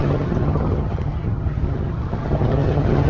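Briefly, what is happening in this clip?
Wind noise from airflow buffeting the camera microphone during parachute flight under an open canopy: a steady low rush that swells and eases.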